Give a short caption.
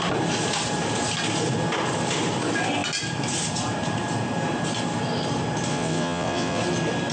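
Restaurant kitchen clatter: dishes, bowls and utensils clinking and knocking at irregular moments over a steady background of kitchen noise.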